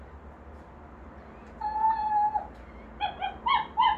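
Interactive plush toy puppy playing its dog sounds: one level, held whine of under a second, then three short yips near the end.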